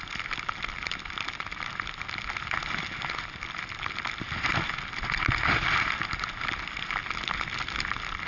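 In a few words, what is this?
skis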